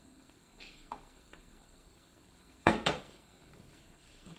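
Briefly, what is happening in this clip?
A few clicks and knocks as an electric mini chopper is put together.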